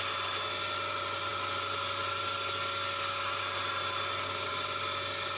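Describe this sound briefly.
A small wood lathe running steadily, with the motor's even hum under the scraping of a hand-held gouge cutting a spinning wooden tool handle.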